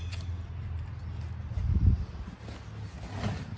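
Hands pressing and smoothing potting soil over tubers in a plastic tray: a few soft rustles over a steady low hum.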